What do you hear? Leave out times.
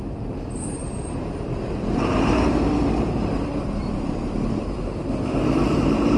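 Road traffic heard from a motorcycle in stop-and-go traffic: a city bus running just ahead, over a steady low rumble of surrounding vehicles.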